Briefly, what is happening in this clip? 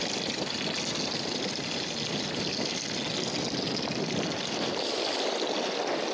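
Steady wash of choppy sea water splashing around a small boat.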